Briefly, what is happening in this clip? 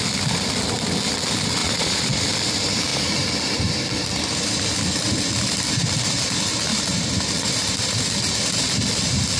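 TNT Magnetic Heat fountain firework burning.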